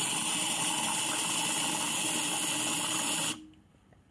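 Aerosol can of One Touch Latte foaming creamer hissing steadily as its nozzle is held down, spraying foamed creamer into a mug of coffee. The spray cuts off abruptly about three and a half seconds in.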